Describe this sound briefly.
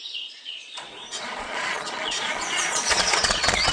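Birds chirping.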